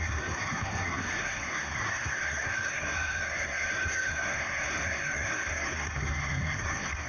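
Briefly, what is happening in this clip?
CMB91RS two-stroke nitro methanol engine of a radio-controlled offshore race boat running at racing speed, its pitch wavering up and down as the throttle changes through the turns, over the rush of water and spray against the hull.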